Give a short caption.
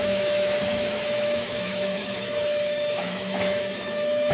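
Canister vacuum cleaner running steadily, its motor holding one unchanging whine over a hiss of rushing air, as the hose nozzle is worked over a rug.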